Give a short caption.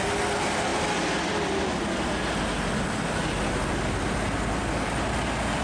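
Diesel trucks and truck-and-trailer rigs driving past on a busy road, their engines running over tyre and traffic noise.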